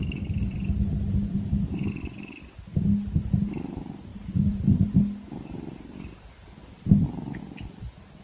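Siamese cat purring while its belly is stroked. The purr is strong and steady at first, then comes in shorter, weaker spells.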